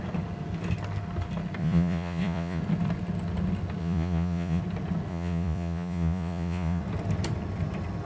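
Model railway diesel locomotive hauling a short train of wagons: a faint steady low hum from the running locomotive, with irregular light clicks of the wheels passing over rail joints and points.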